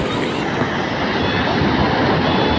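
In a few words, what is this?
surf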